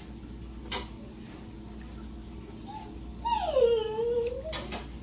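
A single whimpering whine about three and a half seconds in, falling in pitch and then holding for about a second. A few light clicks come earlier.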